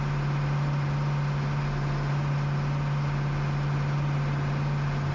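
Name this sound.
truck engine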